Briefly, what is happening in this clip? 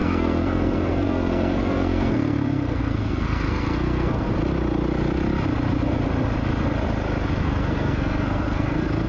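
Honda CRF450RL's single-cylinder four-stroke engine running loud under way, its revs rising and falling with the throttle as the bike is ridden.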